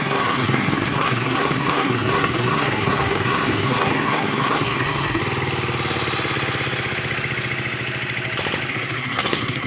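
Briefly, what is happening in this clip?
Single-cylinder diesel engine of a Quick hand tractor running through a motorcycle muffler, a loud, rapid, even firing beat.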